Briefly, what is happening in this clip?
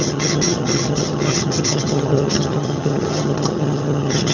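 A Faber-Castell Pitt big brush pen stroking back and forth over collaged paper, making faint, quick strokes that come in irregular runs.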